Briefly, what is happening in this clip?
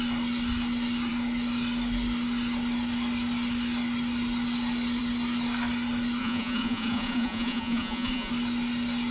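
Hot air rework station blowing steadily through its nozzle onto a surface-mount MOSFET, melting the solder to lift the part off the board. It makes an even hiss of air over a constant hum.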